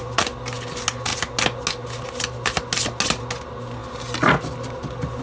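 A deck of tarot cards shuffled by hand: a run of irregular soft snaps and clicks as the cards slip against each other, with one louder snap about four and a half seconds in.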